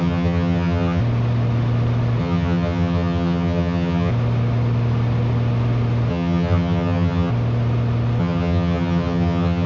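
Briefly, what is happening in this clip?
Light aircraft's piston engine and propeller droning steadily at one low pitch, heard from inside the closed cockpit, with even rushing noise under it.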